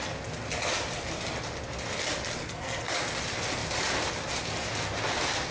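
Clear plastic poly bag crinkling and rustling as it is handled and opened to pull out a garment, with louder crackles about once a second.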